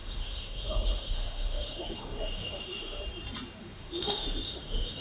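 Three computer mouse clicks in the second half, each a quick press-and-release double click, over a faint steady background hum.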